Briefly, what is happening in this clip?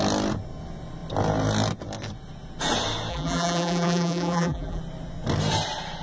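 Electric power-window motor in a truck door run in repeated short bursts, a steady buzzing whir each time. The window regulator cable has come loose and flops behind the glass instead of moving it.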